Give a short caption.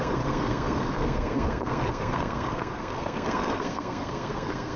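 Fat bike rolling along a snowy, icy trail: a steady rolling noise of its wide tires on the snow and ice.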